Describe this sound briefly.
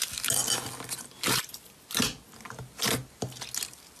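Hands working slime: a crackling crunch as foam beads are pressed into the slime.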